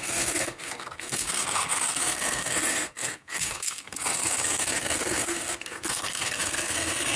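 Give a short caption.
Utility knife blade drawn through leather along a metal ruler, cutting thin strips.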